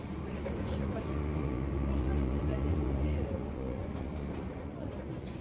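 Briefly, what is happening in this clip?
VDL Citea CLF 120 city bus heard from inside the passenger cabin.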